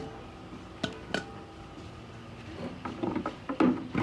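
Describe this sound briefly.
Stainless steel bowl knocking against a steel pot of rice: half a dozen sharp, ringing metal clinks.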